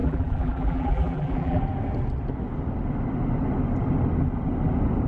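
Road noise inside a car's cabin at highway speed: a steady low rumble of tyres and engine.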